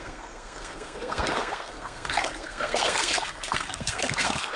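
Water sloshing and trickling, with small irregular knocks and splashes, growing louder after about two seconds.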